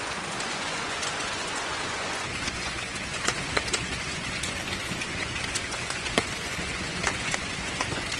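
Wood-and-paper campfire in a steel fire ring, crackling with sharp pops from about two and a half seconds in, over a steady hiss.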